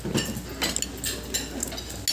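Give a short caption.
Spoons and forks clinking and scraping against plates and bowls during a shared meal, with several sharp clinks scattered through.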